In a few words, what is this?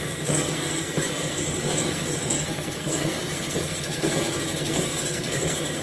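sewing machine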